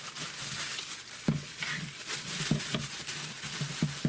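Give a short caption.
Clear plastic bag crinkling and rustling loudly as it is handled and pulled off a boxed item.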